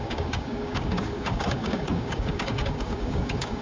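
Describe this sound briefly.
Irregular light clicks and clinks of small hard objects being handled, over a faint steady hum.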